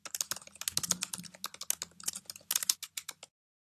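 Computer keyboard typing: a quick, dense run of keystrokes that stops suddenly about three and a half seconds in.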